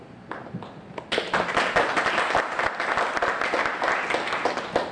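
Audience applauding, breaking out about a second in and tapering off near the end, with a few light knocks before it starts.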